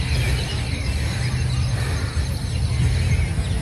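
Outdoor background ambience: a steady low rumble with a few faint bird chirps over it.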